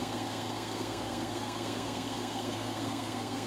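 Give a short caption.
Mahindra tractor's diesel engine running steadily under load, driving a PTO-shaft Crisafulli water pump.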